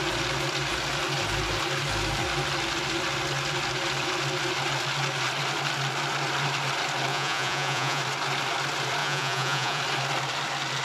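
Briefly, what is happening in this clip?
Kadıoğlu CKS 80D variable-speed walnut hulling machine running steadily: its motor hums while the perforated abrasive drum churns a load of green walnuts under a water spray, stripping the husks.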